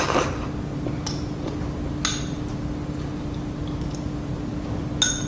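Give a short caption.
Metal chopsticks and a spoon clinking against a glass bowl: about a dozen sharp, ringing clinks and taps.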